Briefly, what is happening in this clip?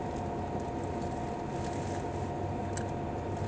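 Steady cabin hum of a parked highway bus, with a constant mid-pitched whine over it and a few light clicks and rattles.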